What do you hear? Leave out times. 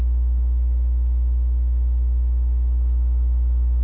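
Steady electrical mains hum: a loud low drone with a ladder of fainter steady overtones above it, unchanging throughout.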